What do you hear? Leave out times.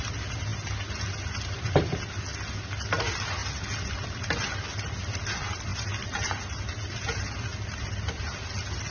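Stir-fried noodles, shrimp and vegetables sizzling in a frying pan, with a wooden spatula stirring and now and then knocking against the pan, over a steady low hum.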